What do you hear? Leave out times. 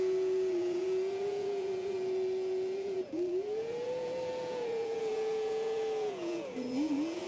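Crawler dozer's diesel engine working under changing load.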